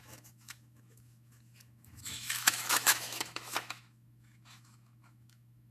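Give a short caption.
A printed sheet of paper being ripped along a ruler edge, in several short bursts of tearing with pauses between.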